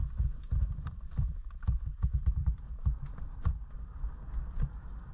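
Mountain e-bike riding over a bumpy dirt track: a low rumble of ground vibration and wind on the microphone, with frequent sharp clicks and rattles as the bike jolts over the bumps.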